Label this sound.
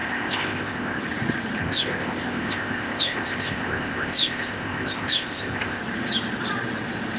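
bird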